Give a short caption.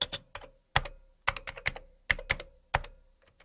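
Typing on a computer keyboard: quick runs of keystroke clicks with a few short pauses, as a chat message is typed out.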